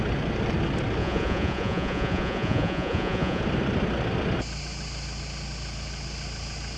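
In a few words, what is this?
fire truck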